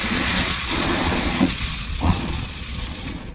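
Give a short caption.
Many small square crystal diamond-painting drills sliding and rattling together in a plastic drill tray.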